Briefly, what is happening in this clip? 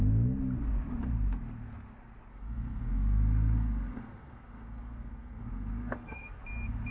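Off-road vehicle's engine revving up and down as it crawls over rocks with front and rear lockers engaged.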